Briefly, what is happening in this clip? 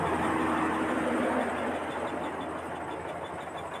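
Crawler-tracked rice combine harvester at work.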